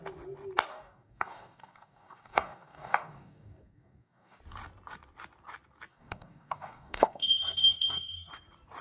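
Large kitchen knife chopping walnuts on a wooden cutting board: a few separate sharp strokes, a short pause, then quicker chops through the second half. A brief high ring sounds about seven and a half seconds in.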